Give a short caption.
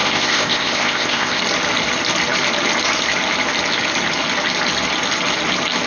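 Chinese potato (koorkka) masala curry boiling in a pan, a steady bubbling as its liquid cooks down to a thick gravy.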